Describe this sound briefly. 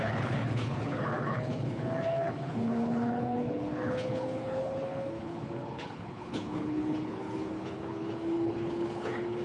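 Fukuoka City Subway 1000N series electric train heard from inside the car as it pulls away and accelerates: the traction motor and inverter whine climbs in several rising tones while the running rumble builds. Wheels click over rail joints now and then.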